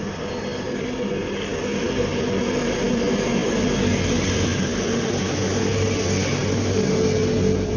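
Roadside traffic: a motorcycle engine passing close, growing louder for several seconds and then fading, over the running of other passing vehicles.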